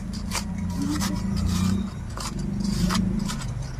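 Small knife blade scraping and scratching soil off a vinca plant's root ball in a series of short strokes. A low hum swells and fades underneath.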